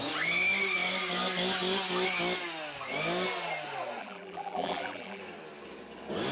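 Petrol chainsaw revving repeatedly, held high for about two seconds and then revved up and let fall several more times, with people screaming over it.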